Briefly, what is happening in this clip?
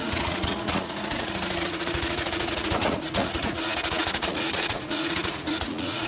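Drift car's engine held at high revs while its rear tyres squeal through long slides.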